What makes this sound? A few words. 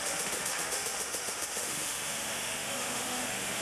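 snow blower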